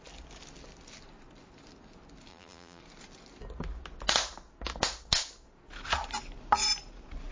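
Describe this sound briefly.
Gloved hands mixing a seasoned cucumber side dish in a glass bowl, a faint crinkling and squishing.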